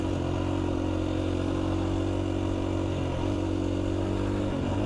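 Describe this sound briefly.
Husqvarna FE 350 single-cylinder four-stroke enduro engine pulling away and riding on.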